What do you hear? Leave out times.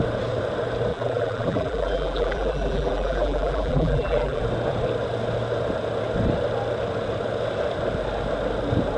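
A steady mechanical hum, like an engine running, that swells and fades in its lowest notes. Several sharp knocks are scattered through it.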